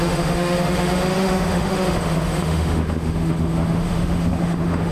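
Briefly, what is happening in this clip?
DJI Phantom quadcopter's electric motors and propellers buzzing loudly, heard close up through the camera mounted on the drone. The pitch wavers and steps up and down several times as the drone manoeuvres.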